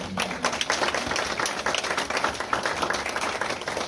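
An audience applauding, many hands clapping in a dense, steady patter that starts abruptly and eases slightly near the end.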